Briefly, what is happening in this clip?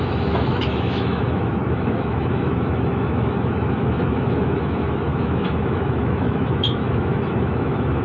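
Inside a Mercedes-Benz Citaro city bus: the diesel engine runs steadily at the stop.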